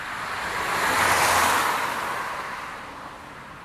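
A rushing whoosh of noise that swells up, peaks about one and a half seconds in, and fades away over about three seconds.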